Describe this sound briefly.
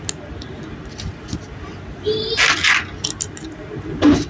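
Plastic Lego plates and bricks being handled and pressed together: scattered clicks and knocks, with a few short bursts of plastic clatter.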